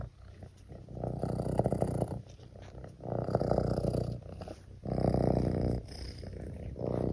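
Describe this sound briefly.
Tabby kitten purring close up.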